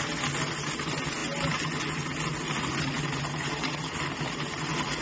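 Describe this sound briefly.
Motor of a NewFeiMall Cassius 300 W blender running steadily, its blades churning a jug of liquid, with a constant hum under the noise of the liquid.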